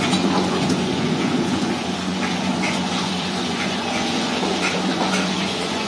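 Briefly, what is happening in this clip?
A metal spatula and ladle scrape and clank against a wok again and again over a steady roar and hum from the gas wok burner and the exhaust fan above it.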